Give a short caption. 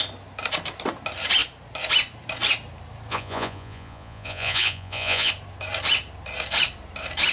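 A blade being sharpened by hand.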